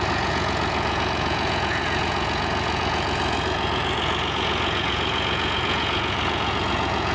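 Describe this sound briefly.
New Holland Fiat 480 tractor's three-cylinder diesel engine running steadily.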